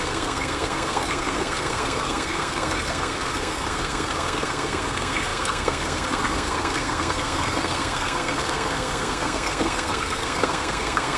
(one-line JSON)
{"title": "Levee Gravity Drain, Valley Park, Missouri, USA - Levee Gravity Drain", "date": "2020-08-22 13:53:00", "description": "Levee Gravity Drain. Ambient and contact mic.", "latitude": "38.55", "longitude": "-90.49", "altitude": "134", "timezone": "America/Chicago"}